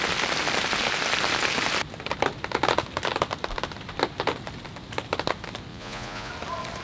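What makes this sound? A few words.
rain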